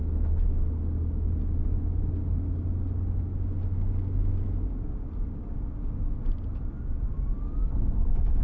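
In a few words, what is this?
siren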